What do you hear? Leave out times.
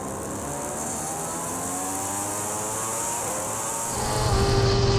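Onboard sound of racing superbikes at full throttle, with their inline-four engines and wind rushing past the camera.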